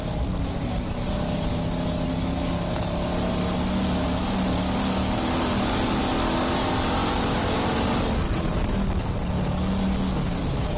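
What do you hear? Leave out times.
Dirt-track race car's engine heard from inside the cockpit, running hard and loud.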